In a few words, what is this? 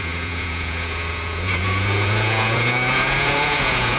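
race car engine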